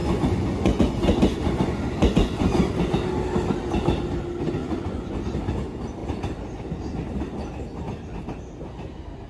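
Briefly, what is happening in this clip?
An orange-striped E233-series Chuo Line commuter train passing close by. Its wheels clack over the rail joints in a long run of sharp knocks under a steady hum.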